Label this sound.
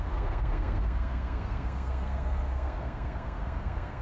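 ambient noise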